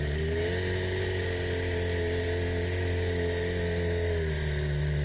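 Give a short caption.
Sport motorcycle engine idling steadily.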